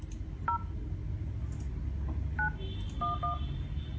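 HTC U11 phone dialer keypad playing touch-tone (DTMF) beeps as 911 is keyed in on the emergency dialer. One short beep comes about a second in, then three more near the end, the last two in quick succession, over a steady low background rumble.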